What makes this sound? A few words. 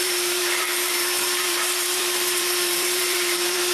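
shop vacuum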